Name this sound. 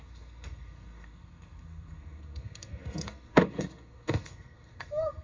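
scooter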